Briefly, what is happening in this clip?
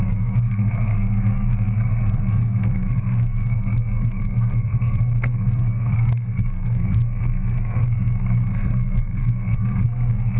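Steady low drone of a bicycle's rear tyre rolling along a concrete footpath, picked up by a camera mounted behind the rear wheel, with a few faint clicks and knocks over the path.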